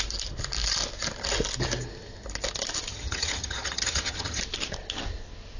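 Trading cards sliding and scraping against one another as a stack of pack-fresh basketball cards is shuffled through by hand. Faint, scratchy rustling with two sharper scrapes near the start and about a second in.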